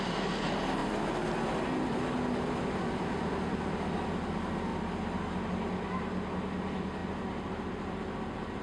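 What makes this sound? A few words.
diesel locomotive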